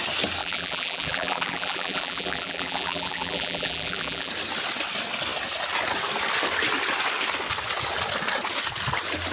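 Water gushing steadily out of a PVC pipe outlet, splashing against a child's hands held in the stream.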